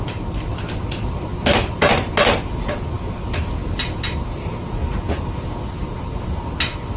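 Metal clinks and knocks as parts are handled while a motorcycle front wheel is fitted between the forks. Three sharper knocks come close together a little over a second in, among lighter scattered ticks.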